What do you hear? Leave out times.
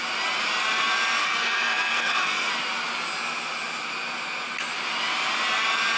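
UltraHEAT II heat gun's fan motor whirring as it is switched between airflow settings.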